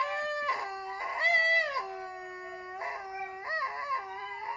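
A dog howling, played back through a phone's small speaker: several long howls in a row that rise, hold and fall in pitch.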